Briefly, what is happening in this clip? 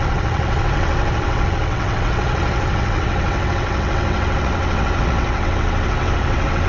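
Sanderson T2 Teleporter telehandler's diesel engine idling steadily while the boom is lowered and the bucket set down.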